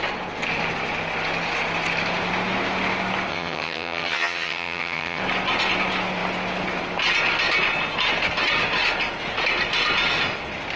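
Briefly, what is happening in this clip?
Metal clanking and ratchet-like rattling as a railway freight wagon is loaded and secured on a Culemeyer road trailer. It comes in several clattering bursts.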